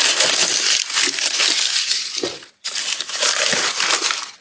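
Crumpled newspaper packing rustling and crinkling as it is pulled out of a clear plastic tub, in two long stretches with a brief pause in the middle.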